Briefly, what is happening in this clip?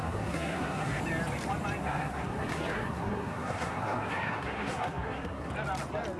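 Chatter of a crowd of people talking over one another, over a steady low rumble of passing road traffic.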